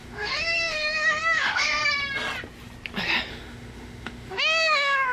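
Domestic cat meowing several times: a long, drawn-out meow about half a second in, a short one near the middle and another near the end.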